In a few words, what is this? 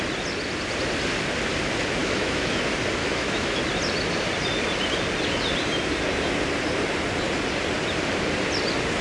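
ambient noise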